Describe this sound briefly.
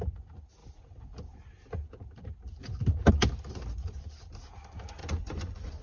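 Plastic dash trim being handled and pressed into place.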